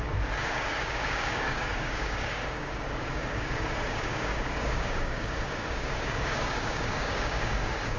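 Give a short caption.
Steady road, tyre and engine noise of a moving car, heard from inside its cabin.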